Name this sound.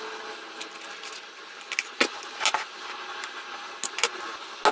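mallet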